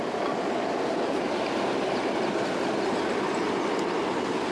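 Steady rush of a river flowing over rocks at the water's edge, with one sharp click at the very start.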